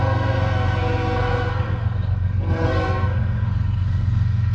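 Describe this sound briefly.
Air horn of an approaching CSX freight locomotive, sounding as steady chord tones with breaks in its pattern, as at a grade crossing.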